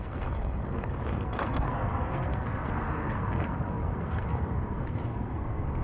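Footsteps on a gravel path, faint and spaced under a second apart, over a steady low outdoor rumble.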